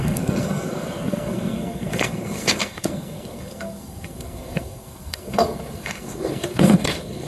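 Stunt scooter wheels rolling on tarmac, then a run of sharp clacks and knocks of the scooter striking the road, the loudest about six and a half seconds in.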